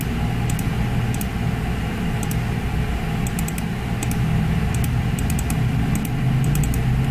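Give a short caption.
Computer keyboard being typed on in short, irregular runs of keystrokes, over a steady low hum.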